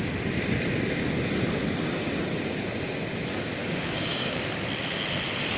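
Steady wash of surf on the beach. About four seconds in, a high-pitched whine joins it, strongest for about a second and then fainter.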